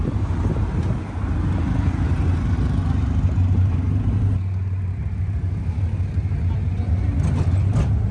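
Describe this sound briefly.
Engine and road noise of a vehicle driving along a street, heard from on board: a steady low engine hum under road and wind rush.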